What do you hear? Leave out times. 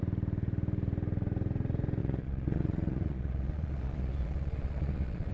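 Royal Enfield motorcycle engine running steadily under way, heard from the rider's seat, with an even pulsing exhaust note.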